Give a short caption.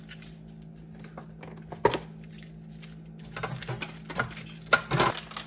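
Paper gift bag and packaging rustling and crinkling as they are handled, in several bursts with short knocks between, over a steady low hum.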